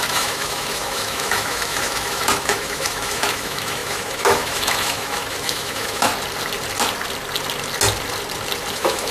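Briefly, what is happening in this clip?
Chicken, vegetables and rice sizzling faintly in a stainless-steel saucepan while being stirred with a metal spoon. Scattered clinks and scrapes of the spoon against the pan.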